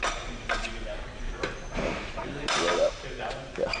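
Tricep dip machine being worked, giving a handful of sharp metal knocks and clanks spaced irregularly, the loudest about two and a half seconds in.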